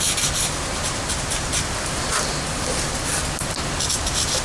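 Felt-tip marker (brown Sharpie) being stroked along the cut edge of a faux-leather strap: a faint, scratchy rubbing in short repeated strokes, with two small clicks a little past halfway.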